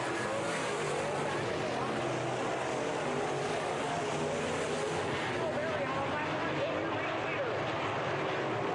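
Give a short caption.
A pack of dirt-track modified race cars with V8 engines racing around the track, their engines running loud and steady together. Several times the sound swells louder as cars come past close by.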